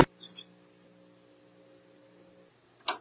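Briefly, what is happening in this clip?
A run of short machine-shop clips split by abrupt cuts. First come a few light clicks of metal parts being handled.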